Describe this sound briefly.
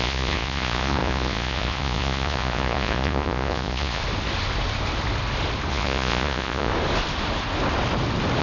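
Wind buffeting the microphone as a steady rumble, over small waves washing across a shallow rock shelf.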